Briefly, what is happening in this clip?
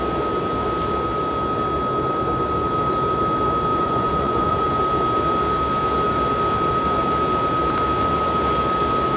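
A steady single high tone held without a break, over a low even hiss.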